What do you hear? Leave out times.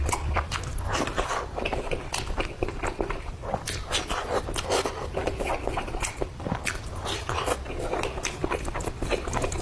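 Close-up eating sounds: wet chewing and mouth clicks from big mouthfuls of rice and chicken curry eaten by hand, mixed with the squelch of fingers mixing rice into curry gravy on the plate.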